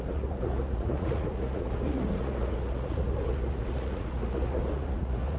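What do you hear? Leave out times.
Wind buffeting a camera microphone on a sailboat's bow: a steady, heavy rumble, with water rushing along the hull under it.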